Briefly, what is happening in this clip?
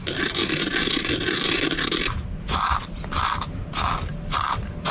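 Whole coffee beans crushed with a wooden stick pestle in a wooden cup.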